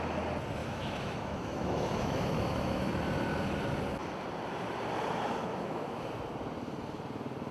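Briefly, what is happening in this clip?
Road traffic, with motorcycle and scooter engines running and passing.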